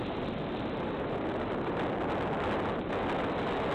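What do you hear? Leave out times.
Loud, steady rush of airflow buffeting the microphone of a camera carried in flight.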